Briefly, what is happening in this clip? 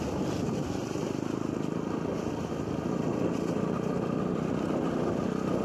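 Yamaha XTZ125's single-cylinder four-stroke engine running as the motorcycle is ridden over rough trail, with scattered knocks and rattles.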